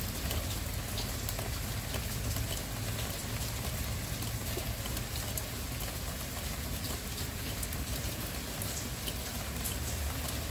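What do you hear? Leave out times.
Steady rain falling, a continuous hiss of drops on a surface with fine scattered drips.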